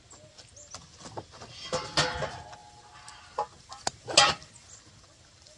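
Handling noise as a long part of a solar tracker kit is pulled out of its cardboard packing in a pickup bed: light rustling, then two louder scraping bursts about one and a half and four seconds in.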